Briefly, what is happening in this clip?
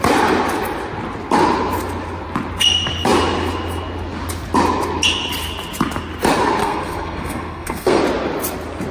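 Tennis rally on an indoor hard court.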